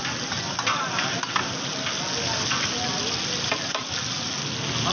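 Meat chops sizzling as they fry in fat on a large flat iron tawa, with a metal spatula scraping and clicking against the griddle.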